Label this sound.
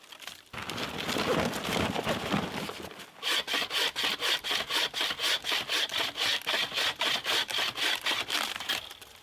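bow saw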